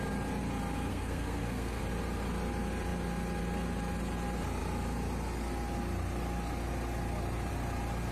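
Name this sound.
boat engine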